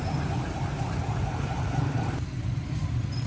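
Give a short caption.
Steady low rumble of busy street traffic.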